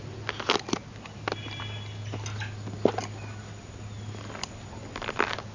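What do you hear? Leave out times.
Thick pomelo rind being pulled and pried off the fruit by hand: scattered crackles and sharp snaps as the peel tears and separates, over a steady low hum.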